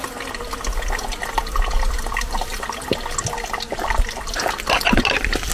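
A weak trickle of spring water barely flowing, splashing and dripping softly, with a few louder splashes near the end.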